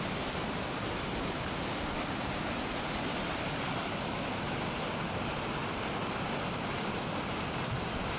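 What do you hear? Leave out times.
Steady rush of a fast mountain river tumbling over rocks and small cascades: an even, unbroken noise of white water.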